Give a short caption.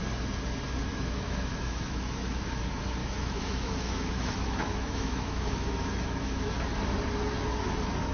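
Fire engine's diesel engine running steadily, a constant low rumble with a faint steady whine above it.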